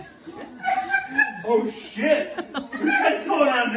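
People chuckling and laughing, mixed with bits of talk.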